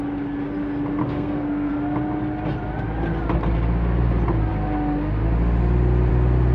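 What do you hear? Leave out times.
JCB 3CX backhoe loader's diesel engine running, with a hydraulic whine over it as the front loader bucket is lowered.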